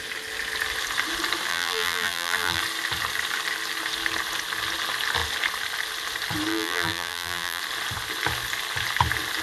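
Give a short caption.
Battered squid and vegetable fritters deep-frying in a wok of hot oil: a steady sizzle with scattered pops and clicks.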